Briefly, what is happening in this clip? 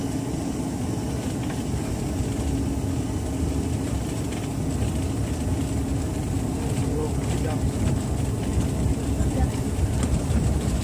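Jet airliner's engines at takeoff thrust with the rumble of the wheels on the runway, heard from inside the cabin, growing steadily louder as the plane accelerates along its takeoff roll.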